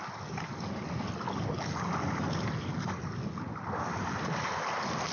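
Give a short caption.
Wind buffeting the microphone and waves splashing against the hull of a small outrigger boat.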